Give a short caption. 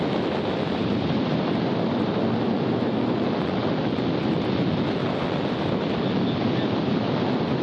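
Steady, loud wind rushing over the microphone, an even roar with no change throughout.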